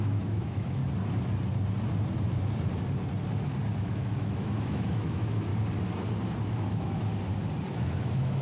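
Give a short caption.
Monster truck engines running loud, supercharged V8s giving a steady deep drone with some revving.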